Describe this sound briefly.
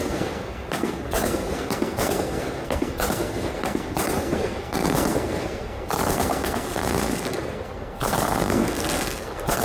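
Zombie Bite 100-shot firework cake firing in quick, irregular succession: a stream of shots launching and shells bursting overhead.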